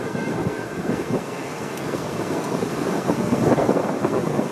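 Wind buffeting the microphone: a rough, fluctuating rumble of noise, with faint steady tones in the first two seconds.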